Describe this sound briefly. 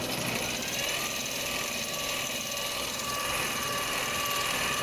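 Hasatsan H 4000 tree shaker running with its head clamped on an olive tree trunk, shaking the tree to drop the olives, with a steady mechanical whine.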